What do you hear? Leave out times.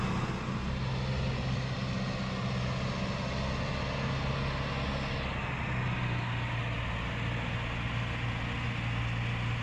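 Zetor Proxima tractor's diesel engine running steadily as it drives and tows a bundle of logs.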